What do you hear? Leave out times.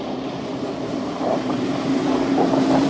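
Four Mercury 250 HO outboard motors on a 39-foot Midnight Express patrol boat running at high speed. The engine hum grows louder as the boat passes close, over the rush of hull and spray on the water.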